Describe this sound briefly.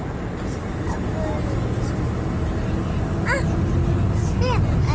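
Jet airliner engine and cabin noise heard from inside the cabin, a steady low rumble that grows gradually louder.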